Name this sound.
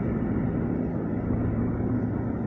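ship engine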